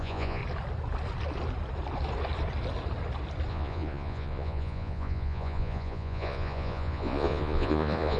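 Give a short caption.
Sea water lapping and sloshing against a breakwater's rocks and concrete blocks, a steady wash with a couple of faint clicks.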